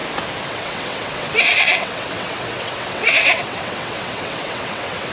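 Goat bleating twice, about a second and a half apart, each a short wavering bleat about half a second long.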